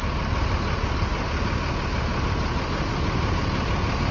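Mercedes-Benz coach's diesel engine idling steadily: a low, even rumble.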